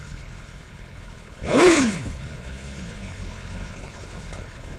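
Motorcycle engine ticking over, blipped once about two seconds in: a short, loud rev that rises quickly and falls back to idle.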